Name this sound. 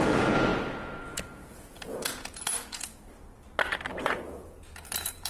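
rifle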